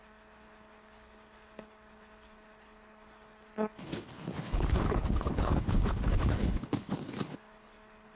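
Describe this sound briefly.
Steady electrical hum from the sound system.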